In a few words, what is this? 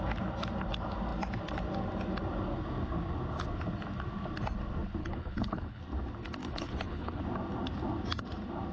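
rain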